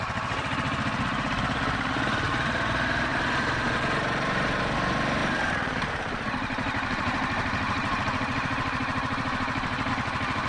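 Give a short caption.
Royal Enfield Classic 350's single-cylinder engine running steadily under way, heard from the handlebars over wind and road noise.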